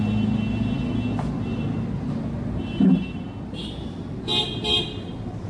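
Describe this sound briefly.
City street traffic with car horns honking: a held horn tone early on.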